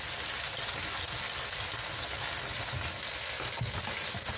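Chopped onion and flour sizzling in oil in a frying pan, stirred with a wooden spatula, with a few knocks of the spatula against the pan in the second half.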